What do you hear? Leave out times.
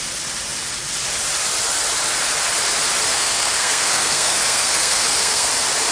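Bone broth poured into a scorching cast-iron pot lid (솥뚜껑) of frying pork neck and kimchi, hissing and sizzling as it hits the hot metal and boils up in steam.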